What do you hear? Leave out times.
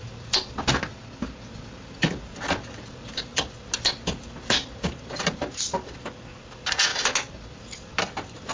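Irregular metallic clicks, clinks and knocks as a steel fuel-tank strap and bracket are fitted against a truck frame and clamped with locking pliers.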